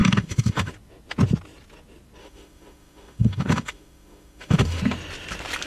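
A stir stick scraping through heated liquid plastisol in a glass measuring cup. This is followed by a few separate sharp clicks and knocks, with quiet gaps between them.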